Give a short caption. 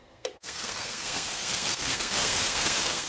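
Sandpaper held against a persimmon wood handle spinning on a wood lathe.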